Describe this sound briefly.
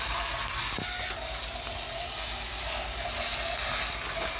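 Battery-powered Fisher-Price GeoTrax toy train running along plastic track: a steady whir from its small electric motor and gears, broken by a few sharp clicks.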